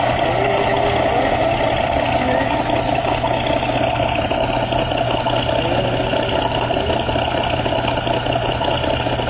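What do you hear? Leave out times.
A steady engine drone, as of an engine idling, with a constant low hum and faint voices over it.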